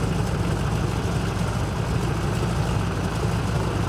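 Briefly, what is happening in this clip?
Noorduyn AT-16 Harvard Mk IIB's Pratt & Whitney R-1340 Wasp nine-cylinder radial engine being started.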